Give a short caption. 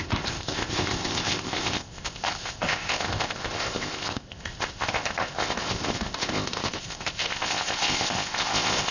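Soft gym chalk being squeezed and crumbled in a bare hand: a dense, dry crunching and crackling of many small clicks as chunks break and powder falls.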